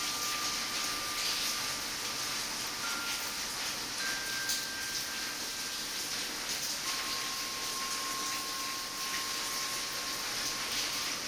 selva, carrer de noblesa, thunderstorm, rain & wind chimes
thunderstorm in the evening, the wind and the rain play with two wind chimes
soundmap international: social ambiences/ listen to the people in & outdoor topographic field recordings